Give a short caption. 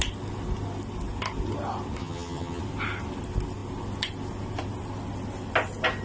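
A hand stirring and pressing dried flowers soaking in water in a stainless steel pot.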